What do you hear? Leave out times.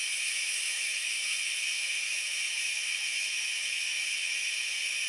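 Compressed air hissing steadily out through the open release valve of a wood-stabilising pressure chamber as it is vented down from about three atmospheres after pressure impregnation.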